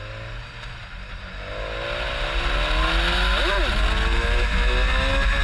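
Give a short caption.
BMW S1000 XR's inline-four engine accelerating through the gears, its pitch climbing and dropping back at each upshift, with wind rush building as speed rises.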